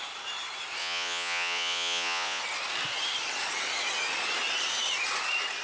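Several electric 1/8-scale GT RC race cars running at speed, their brushless motors whining in overlapping tones that rise and fall in pitch as the cars accelerate and slow for the corners.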